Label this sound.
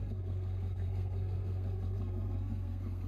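boat engine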